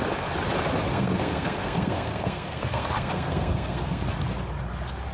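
Pickup truck engine running as it drives through flooded, ice-covered ruts, with water sloshing and sharp cracks of breaking ice under the wheels.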